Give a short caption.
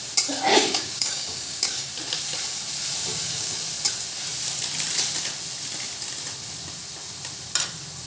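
Sliced green capsicum sizzling in an iron kadai while a metal spatula stirs and scrapes through it, with sharp clinks of the spatula against the pan.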